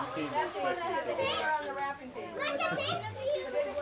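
Several children's and adults' voices talking over one another: indistinct family chatter with high-pitched children's voices.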